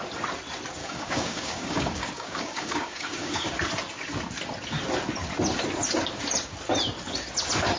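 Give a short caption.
Pigs eating wet slop from troughs.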